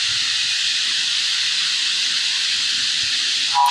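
Steady faint hiss of the recording's background noise. Near the end come a brief two-note tone and a quick pair of mouse-button clicks.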